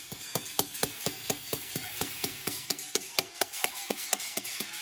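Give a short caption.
A rubber mallet tapping 30x30 cm ceramic floor tiles down into a sand-cement mortar bed to seat and level them.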